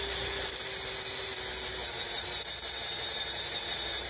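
Cordless drill turning a twist bit through steel, with a steady motor whine over the scrape and crackle of the bit cutting. The bit is running dry, with no cutting lube, and is hot enough to smoke. The motor note sags slightly about halfway, and the drill stops just before the end.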